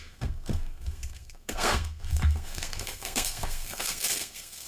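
Trading card pack wrapper being torn open and crinkled, in short rustling spells about two seconds in and again from about three seconds on, with soft knocks of cards and packs being handled on the table.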